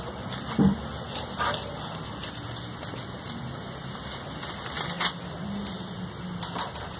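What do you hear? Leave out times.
Scattered light clicks and ticks of hands working copper or aluminium bonsai wire around boxwood branches.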